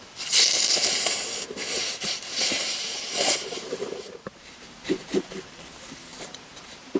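Crackling sizzle of electrochemical etching as an electrolyte-soaked cotton-swab electrode is pressed to a steel cleaver blade, lasting about four seconds. After that come a few soft taps and the rustle of a paper towel being handled.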